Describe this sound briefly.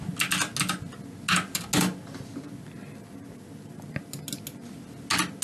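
Computer keyboard keys tapped a few at a time, typing gain values into a mixing program.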